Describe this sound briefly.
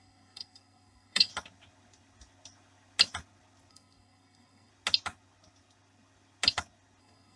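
Rotary encoder knob on a 3D printer's LCD controller being pressed: six sharp double clicks at fairly even intervals, with faint ticks between them as it is turned. A low steady hum runs underneath.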